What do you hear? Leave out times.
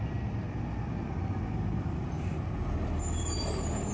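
Ginove Rotopac side-loader garbage truck approaching and pulling up.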